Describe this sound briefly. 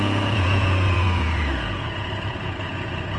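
Motorcycle engine under way.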